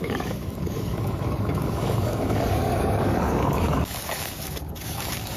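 A low rushing noise that grows louder and then cuts off suddenly about three and a half seconds in, followed by a quieter, steady background noise.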